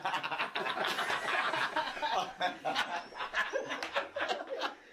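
Several men laughing and chuckling together, with sharp knocks scattered through the laughter.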